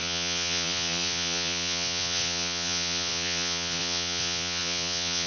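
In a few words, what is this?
ambient noise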